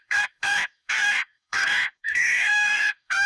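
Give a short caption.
Hen junglefowl cackling: loud, sharp 'kek' notes in quick runs of several notes, with short breaks between the runs. It is the female's call used as a lure to bring junglefowl males in.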